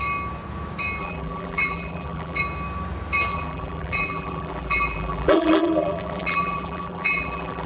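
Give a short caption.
Amtrak bi-level cab car's horn giving two short blasts, the usual signal that the train is about to move off.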